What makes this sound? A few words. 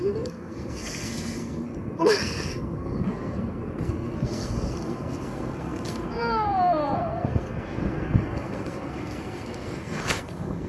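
child voice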